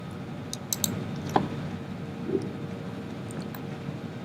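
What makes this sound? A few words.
mouse click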